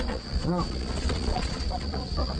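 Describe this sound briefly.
Insects calling in one steady, high-pitched tone.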